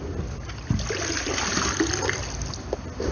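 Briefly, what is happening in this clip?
Water pouring in a stream and splashing into standing floodwater, with a few knocks.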